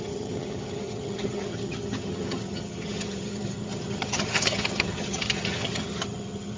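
Torn, crushed book pages being handled by a gloved hand: paper rustling and crinkling in quick crackles from about halfway through and again near the end, over a steady low electrical hum.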